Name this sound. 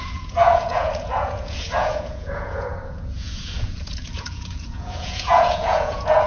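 dog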